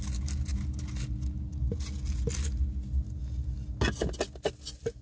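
Dwarf hamster rooting through dry shredded bedding: soft crinkly rustling in short bursts, with a quick cluster of sharper crackles about four seconds in.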